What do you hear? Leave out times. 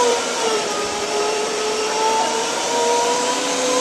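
Arçelik K 1766 1400 W electric meat grinder running with a steady motor whine as it minces raw meat.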